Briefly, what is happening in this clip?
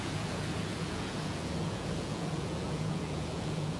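Tour boat's motor running with a steady low hum under the loud rush of the white water churned up in its wake.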